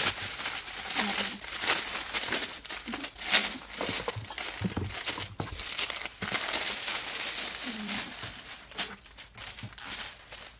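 Packaging crinkling and tearing as a boxed photobook set is unwrapped by hand, in quick irregular rustles that thin out near the end.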